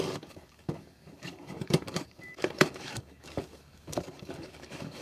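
Cardboard shipping box being opened by hand: the flaps are torn and pulled open, making rustling and crinkling broken by irregular sharp clicks and taps.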